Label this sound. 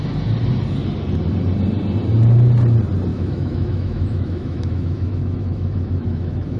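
vehicle engine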